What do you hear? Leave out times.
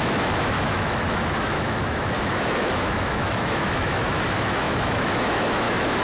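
Loud, steady rush of propeller and wind noise on board an RC model plane in flight, an even roar with no change in pitch.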